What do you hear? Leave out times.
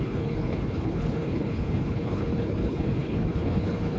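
Steady cabin noise inside a Boeing 737 on approach: an even roar of jet engines and airflow with a constant two-tone hum, and a few faint clicks.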